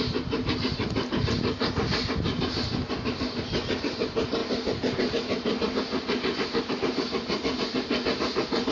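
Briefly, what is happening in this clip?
BR Standard Class 4MT 4-6-0 steam locomotive No 75078 hauling carriages, its exhaust beats chuffing in a fast, even rhythm that grows slowly louder as it approaches.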